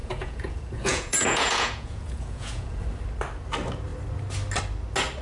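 Small metal tools being handled off-screen: a short scraping rattle about a second in, then several light separate clinks.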